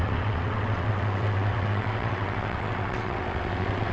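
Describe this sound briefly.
Diesel-hauled passenger train rolling past: carriage wheels rumbling on the rails over a steady low engine drone.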